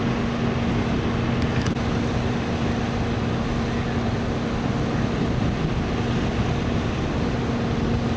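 Steady hum of an idling vehicle engine, an unchanging low drone over a constant rushing noise.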